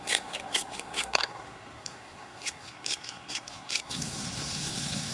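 Hand-twisted salt and pepper grinders cracking in a quick run of short rasping clicks. About four seconds in a steady sizzle starts: fish frying in the pan on the propane camp stove.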